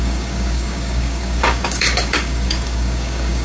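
Chopsticks and spoons clinking against stainless steel bowls and plates during a meal, a few sharp clinks about halfway through, over a steady low hum.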